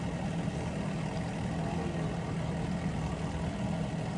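Outboard boat motor idling steadily with a low, even hum.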